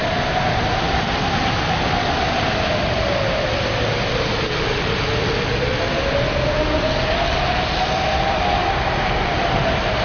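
A siren wailing, its single tone rising and falling slowly, about once every seven seconds, over a steady hiss.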